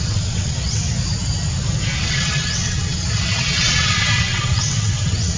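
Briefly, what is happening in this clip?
Forest ambience.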